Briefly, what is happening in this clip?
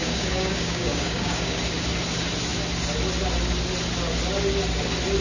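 Hot air rework station blowing a steady hiss of hot air onto a phone board's USB-C charging connector, set to an airflow of 30 at 480 °C to melt the solder and free the connector. A low steady hum runs underneath.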